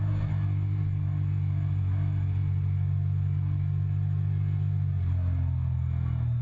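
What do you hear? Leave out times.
Triumph Speed Triple 1050's inline three-cylinder engine under way on a race track.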